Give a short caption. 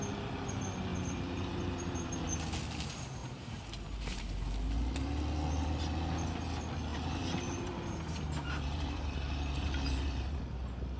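Caterpillar D6R XL bulldozer's diesel engine working while the blade pushes into felled trees and brush. The engine revs up and drops back several times.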